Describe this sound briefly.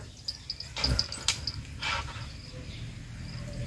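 Rustling and a few knocks around a cattle pen.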